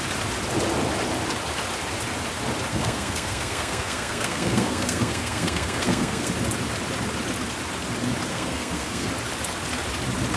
Another rainstorm during one of the wettest springs on record in the Midwest. Flooding imminent near major rivers.
Cook County, Illinois, United States of America, 30 May 2013